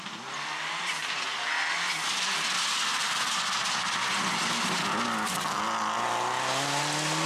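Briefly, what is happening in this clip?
Several rally cars passing flat out, one after another. Their engines rev hard, rise and drop through gear changes and lifts off the throttle, and each pass is cut abruptly into the next.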